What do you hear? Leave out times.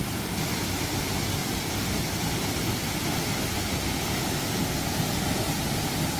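Waterfall plunging into a deep pool at its base.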